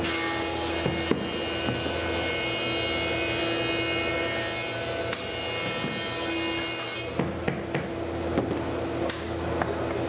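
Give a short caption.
Thickness planer running with a steady motor hum.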